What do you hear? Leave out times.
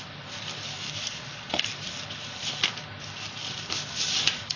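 Crinkling and rustling of plastic packaging being handled.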